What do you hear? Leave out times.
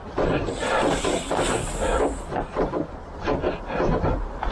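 Footsteps on a dirt and leaf-litter trail, with a shouldered carbon/kevlar canoe rubbing and knocking against the carrier at each step.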